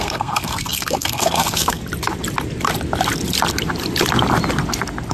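Water sloshing and splashing in a plastic tub as a hand swishes a toy action figure through it: many small, irregular splashes and drips.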